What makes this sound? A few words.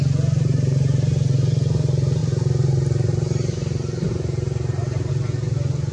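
engine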